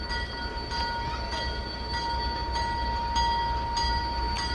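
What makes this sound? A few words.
diesel locomotive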